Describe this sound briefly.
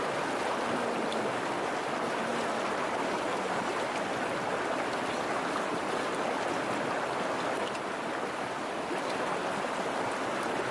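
Shallow river flowing over rocks: a steady rushing of water.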